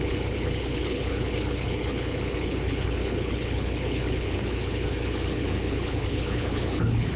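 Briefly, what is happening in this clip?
Hooklift truck's engine and hydraulics running steadily with a high whine while a roll-on/off skip is moved off the trailer by the hook arm.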